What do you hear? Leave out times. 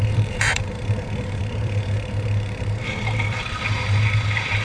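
Steady low rumble of wind buffeting and tyre noise from a bicycle on the move, picked up by a handlebar-mounted camera, with scattered sharp clicks and rattles from the bike going over the road surface.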